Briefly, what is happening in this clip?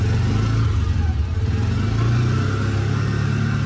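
Side-by-side utility vehicle's engine running steadily as it drives, a low drone heard from inside the cab.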